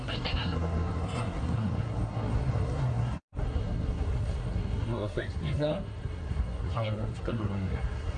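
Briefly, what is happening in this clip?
Steady low rumble of an idling auto-rickshaw engine mixed with street traffic, with some low talk in between.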